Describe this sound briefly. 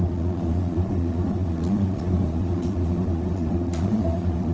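Steady machine hum with several steady tones from commercial laundry machinery running, with a few light scattered clicks and knocks from the pipe fittings being handled.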